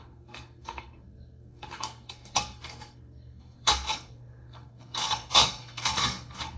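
A metal shower valve trim plate and its long mounting screws clicking, tapping and scraping against the tile and valve body as the plate is shifted around and the screws are probed for their hidden holes. The clicks come irregularly, the loudest clusters about three and a half seconds in and again in the second half.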